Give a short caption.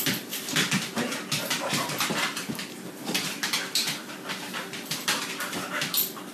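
Dog making short whining sounds during rough play.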